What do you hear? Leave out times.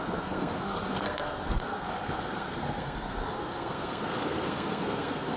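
Steady seaside ambience: wind and the wash of the sea on a rocky shore, with some wind noise on the microphone.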